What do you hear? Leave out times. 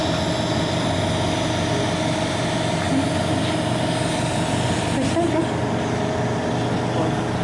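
Steady hum of running equipment.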